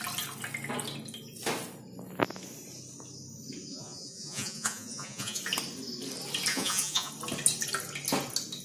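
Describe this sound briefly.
Slices of bread being dipped in water and squeezed out by hand, with splashing, dripping and small handling clicks.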